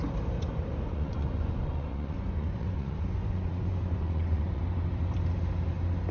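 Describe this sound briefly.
Steady road noise and engine hum of a car driving, heard from inside the cabin.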